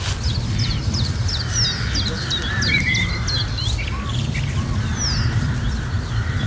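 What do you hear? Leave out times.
Small birds calling and singing.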